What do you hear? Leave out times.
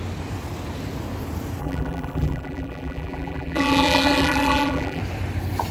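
WDG4D diesel-electric locomotive approaching with a low engine rumble.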